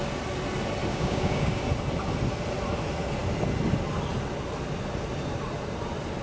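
A push-pull Tze-Chiang express train is running away down the track, a low rumble that slowly fades as it recedes.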